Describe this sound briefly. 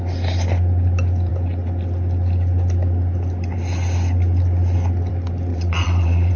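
Someone eating rice with a spoon from a ceramic bowl: the spoon clicks and scrapes against the bowl a few times, with chewing in between. A steady low hum runs underneath.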